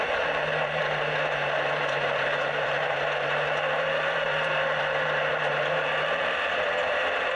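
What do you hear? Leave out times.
Small dirt-track race car's engine, heard from inside the cockpit.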